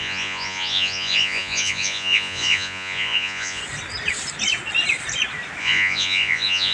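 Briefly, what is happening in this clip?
Small birds chirping: many short, high chirps overlapping without a break.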